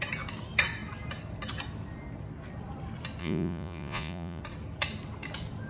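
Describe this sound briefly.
Mukbang eating sounds: close-up chewing and mouth clicks.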